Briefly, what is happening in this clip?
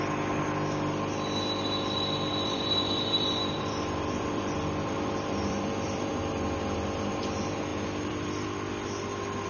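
Aquarium air pump humming steadily.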